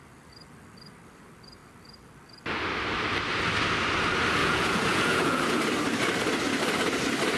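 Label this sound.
passenger train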